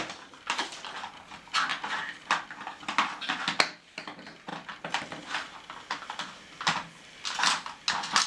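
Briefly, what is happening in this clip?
A dog working a plastic Nina Ottosson treat puzzle on a hard floor, with irregular clattering and knocking of the plastic cones and board as it noses pieces out and moves them about.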